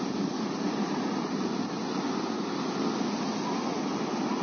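Floodwater pouring through open dam sluice gates and churning in the spillway below: a steady, even rush of water.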